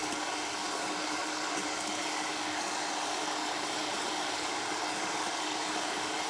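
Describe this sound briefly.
Kenwood electric hand mixer running steadily at one speed, its beaters whipping egg whites in a stainless steel bowl: a steady motor whine over one held hum.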